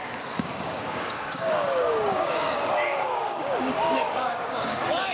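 Live basketball game sounds on an indoor court: sneakers squeaking on the floor in short rising and falling squeals and a basketball bouncing, with a sharp knock a little under half a second in and voices of players and spectators around.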